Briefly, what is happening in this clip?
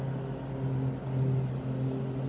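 Lawnmower engine running steadily.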